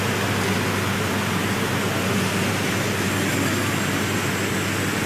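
Steady, unchanging hiss-like room noise with a faint low hum underneath: the background ambience of a large, crowded hall.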